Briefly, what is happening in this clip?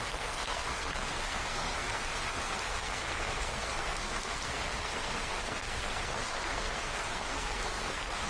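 Steady water ambience, an even hiss like rain or running water, with scattered faint drop-like ticks.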